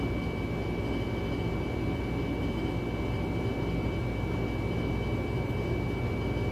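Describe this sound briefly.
Steady mechanical hum with a low drone and a thin, high-pitched whine, unchanging throughout.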